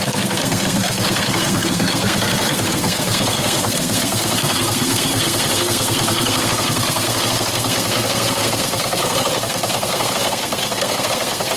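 The twin small steam engines of a quarter-scale steam donkey running steadily, a rapid, even mechanical beat of cranks and valve gear with the steam exhaust going up the stack.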